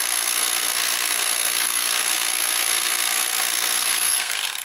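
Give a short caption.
Bosch GBH2-28L SDS-plus rotary hammer drilling into a stone boulder with a 3/4-inch bit.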